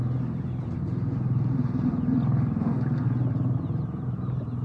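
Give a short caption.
A flock of chickens clucking.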